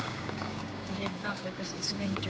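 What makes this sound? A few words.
car engine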